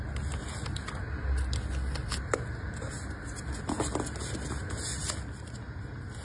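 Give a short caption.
Hands handling paper and plastic packaging: rustling, crinkling, small scrapes and clicks while stationery is worked with tape and tweezers.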